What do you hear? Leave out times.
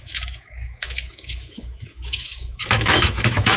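Irregular clicks, knocks and light clatter of a motherboard and its metal bracket being handled and fitted into a PC case's metal frame.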